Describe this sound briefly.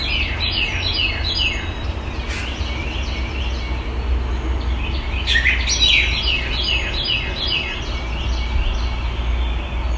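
Water pouring over a low dam spillway and rushing through rocky shoals, a steady low rush.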